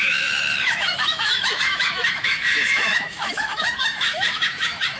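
A man laughing hard in long, high-pitched peals.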